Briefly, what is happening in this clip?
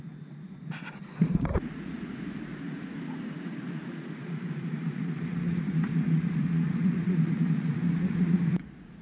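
Steady rush of a small rainforest stream and rocky cascade.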